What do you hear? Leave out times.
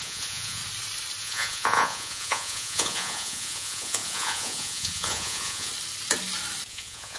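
Boiled potato cubes and peas sizzling in hot oil in a non-stick kadai, with a spatula scraping and knocking against the pan as they are stirred. The sizzle runs steadily, broken by several sharp knocks.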